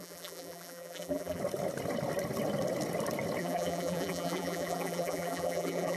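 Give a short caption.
Scuba diver breathing through a regulator.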